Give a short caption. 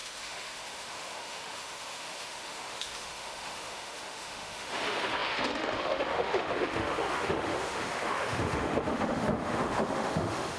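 Steady rain hiss.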